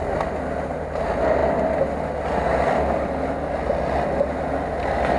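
Off-road vehicle engine running steadily, with wind buffeting the microphone.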